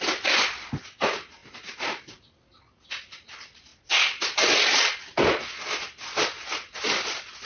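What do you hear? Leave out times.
Rustling and crackling of a paper wallpaper roll being handled, in short irregular bursts with a few knocks and quiet gaps between them.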